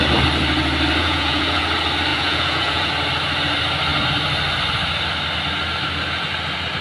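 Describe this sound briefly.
LiuGong 4180D motor grader's diesel engine running steadily under load as it grades a dirt road.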